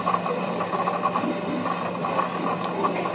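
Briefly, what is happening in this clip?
JR Freight EF64 electric locomotive running with a freight train: a steady mechanical hum over continuous rail noise.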